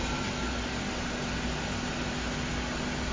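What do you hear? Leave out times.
Steady drone of running plant-room machinery, with a constant low hum and a fainter higher whine.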